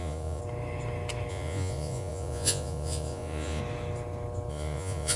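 A few sparse, light metallic clicks of a screwdriver working on the steel and brass parts of a 1938 Western Electric 5H rotary telephone dial mechanism, over a steady low hum.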